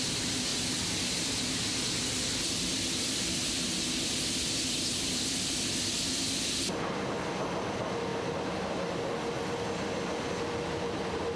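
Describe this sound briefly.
Steady industrial machinery noise in an aluminium works: a continuous rumble and hiss with a low hum.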